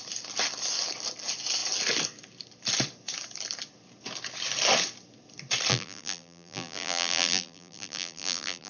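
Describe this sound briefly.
Plastic wrapping and card packs being torn open and handled.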